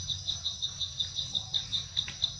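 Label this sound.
insect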